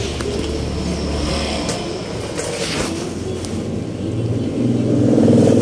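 Steady background noise with a low rumble, and a voice starting up near the end.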